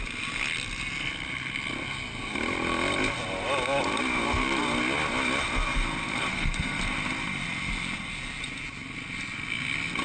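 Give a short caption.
Motocross bike engine running hard under racing load, heard from the rider's helmet with wind noise over the microphone.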